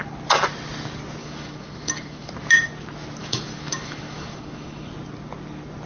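A toddler's fork clinking and knocking against a glass food container and the plastic high-chair tray. There are about six sharp clinks over three and a half seconds, one with a short glassy ring.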